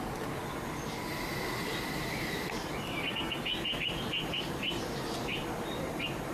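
A bird chirping: a quick run of about a dozen short, high chirps that slows down and fades over a few seconds. A single sharp click comes just before it.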